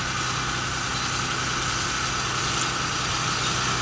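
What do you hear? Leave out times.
John Deere tractor's diesel engine running steadily, growing gradually louder.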